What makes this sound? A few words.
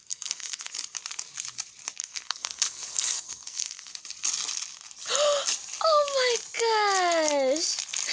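wrapping paper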